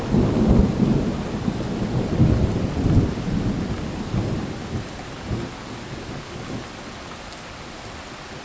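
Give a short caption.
Thunderstorm.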